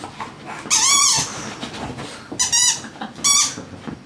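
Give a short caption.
A small pet animal giving four high-pitched whining squeaks.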